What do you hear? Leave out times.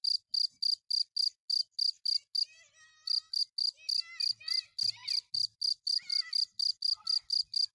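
Field cricket chirping.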